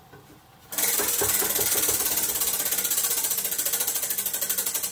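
Tabletop prize wheel spun by hand: its pointer clicks rapidly against the pegs round the rim, starting suddenly about a second in and slowing gradually as the wheel loses speed.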